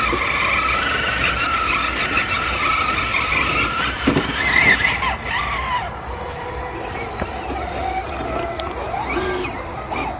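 Electric drive motors and geartrains of Vanquish VS4-10 Origin RC crawlers whining as they climb over rock, the pitch holding steady at first and then rising and falling with the throttle, with a sharp knock about four seconds in.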